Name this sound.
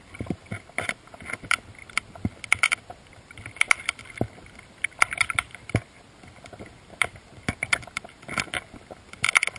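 knocks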